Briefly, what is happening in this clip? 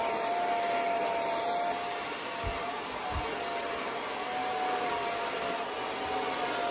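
Handheld hair dryer running steadily as it blow-dries thick natural hair: an even rush of air over a motor hum with two tones that waver slightly as the dryer is moved.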